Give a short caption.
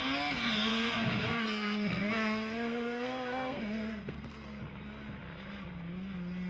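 Super 2000 rally cars, naturally aspirated two-litre four-cylinders, passing one after another at full stage pace. Each engine note climbs high and drops back again and again as the car brakes, shifts and accelerates through the corners.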